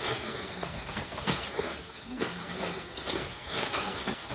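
Thin plastic grocery bag rustling and crinkling as hands rummage inside it, with irregular sharp crackles.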